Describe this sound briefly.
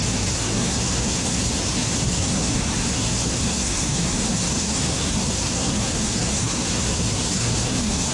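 Steady rush of water tumbling over rocks in a stream.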